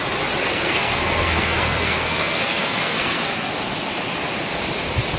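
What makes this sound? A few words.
road traffic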